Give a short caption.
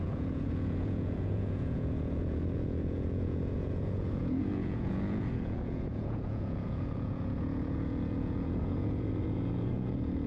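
Dirt bike engine running under changing throttle, its pitch rising and falling as it is ridden.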